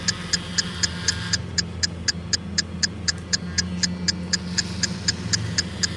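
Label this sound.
clock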